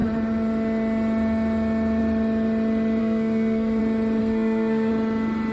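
Hydraulic power unit of a scrap steel wire baler running: the electric motor and hydraulic pump give a steady, even-pitched hum.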